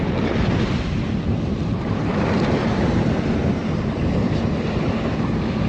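Surf washing steadily onto a beach, with wind buffeting the microphone. A couple of faint clicks sound over it.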